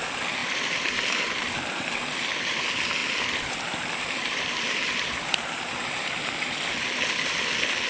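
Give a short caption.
Steady rushing splash of a pond's spray fountain.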